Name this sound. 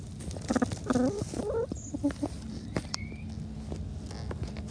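chicken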